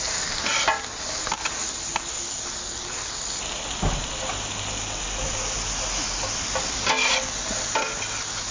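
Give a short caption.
Shredded cabbage and leeks sizzling in oil on a large flat griddle, with the occasional scrape and clack of two flat metal spatulas tossing them.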